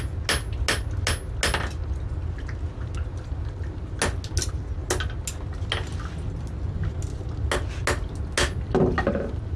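Blacksmith's hammer striking iron on an anvil in three short runs of ringing blows, about two or three a second, with pauses between the runs. A steady low rumble sits underneath.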